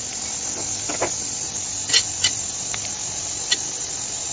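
Steady hiss of a pot simmering on a gas stove, with a few light clicks and taps, the loudest about two seconds in, as dried apricots are dropped by hand into the bubbling fruit syrup.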